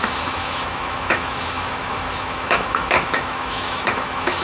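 A cloth in a nitrile-gloved hand wiping wet finish onto a cherry burl lid: scattered small clicks and squishes of the wet rag and glove on the wood, bunched together about three seconds in, over a faint steady hiss.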